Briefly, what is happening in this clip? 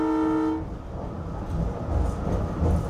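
Leslie RS2M horn on a GE Silverliner IV electric railcar sounding the grade-crossing signal, long, long, short, long. Under it, the steady rumble and clatter of the car running on the rails.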